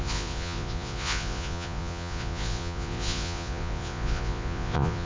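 Cotton-gloved hands handling a leather-sheathed puukko knife, giving soft scattered rustles, then a single thump a little over four and a half seconds in as the knife is set down on a cloth-covered surface.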